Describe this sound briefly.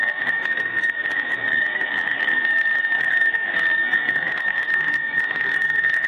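F/A-18 Hornet jet engines running at high power on a carrier catapult: a loud, steady high-pitched whine over a rushing hiss.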